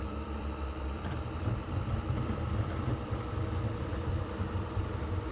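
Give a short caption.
Radio-controlled model Liebherr L574 wheel loader running as it works snow, its engine-like drone rising and holding as it drives and lifts.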